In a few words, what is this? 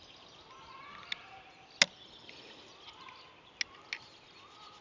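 gun handling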